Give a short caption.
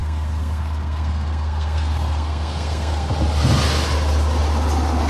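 Steady low rumble of road traffic.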